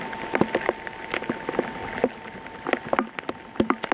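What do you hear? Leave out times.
Heavy rain falling in a thunderstorm downpour, with irregular sharp taps of single drops striking close to the microphone.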